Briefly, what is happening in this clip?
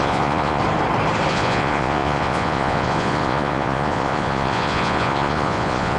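A diesel locomotive running at a distance along the line: a steady, even engine drone mixed with a rushing noise.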